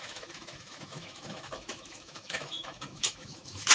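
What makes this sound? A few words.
plastic pipe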